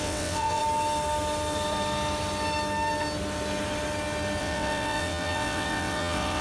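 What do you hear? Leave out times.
CNC door hinge-boring and lock-mortising machine running: a steady spindle whine over a lower hum.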